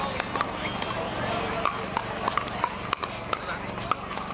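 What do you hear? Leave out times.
Pickleball paddles popping against a hollow plastic ball, sharp clicks repeating through rallies on this and neighbouring courts, over a constant babble of voices and a steady low hum.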